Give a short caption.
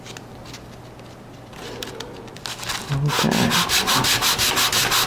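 A balsa wood strip rubbed on a sheet of sandpaper, sanding the fin stock to a point.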